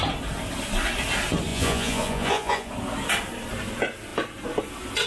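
Metal ladle scraping and knocking against a steel wok in irregular strokes as a stir-fry is tossed, with the food sizzling underneath.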